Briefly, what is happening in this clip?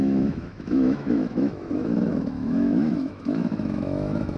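Dirt bike engine running throughout, its pitch rising and falling as the throttle is worked.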